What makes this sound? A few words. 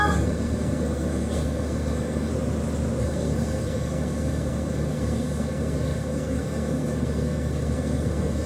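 background hum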